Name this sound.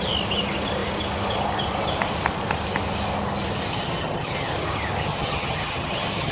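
insects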